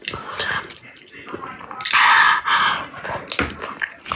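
A person chewing a spicy taco with small wet mouth clicks, then about two seconds in a loud breathy huff out through the open mouth, a reaction to the sauce burning the mouth.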